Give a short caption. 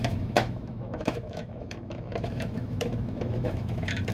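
Scattered clicks, taps and knocks from an Itron Centron C1S electric meter's cover and base being squeezed and worked by hand to pop its latching pins loose.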